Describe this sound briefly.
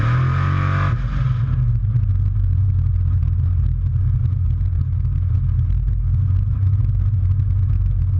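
Chevrolet S-10 pickup's 383 stroker V8 running steadily under way, heard from the truck bed.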